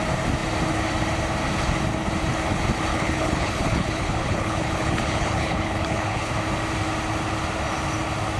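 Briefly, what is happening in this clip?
Claas Lexion 450 combine harvester running steadily under load while cutting and threshing wheat: a dense mechanical drone with a steady hum.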